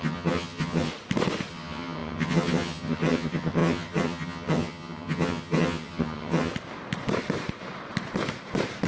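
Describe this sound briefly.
Professional fireworks display.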